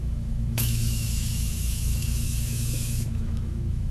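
Morphe continuous setting mist spray bottle releasing one unbroken fine mist for about two and a half seconds. The hiss starts about a second in and cuts off suddenly.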